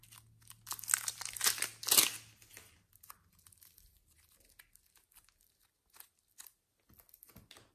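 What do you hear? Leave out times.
Hands squeezing a clay-filled plastic piping bag and pulling apart soft foam clay: irregular crinkling and crackling with short tearing sounds.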